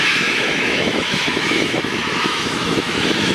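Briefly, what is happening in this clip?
Twin rear-mounted turbofan engines of a Gulfstream business jet running at taxi power: a steady jet whine over a continuous rushing rumble.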